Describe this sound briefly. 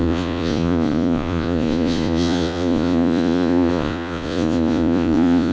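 Dirt bike engine being ridden hard off-road, repeatedly revving up and easing off, its pitch rising and falling with throttle and gear changes and dropping briefly several times.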